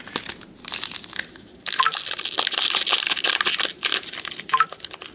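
Wrapper of a Heritage High Number baseball card pack crinkling and tearing as it is opened by hand, crackling louder and denser from about two seconds in.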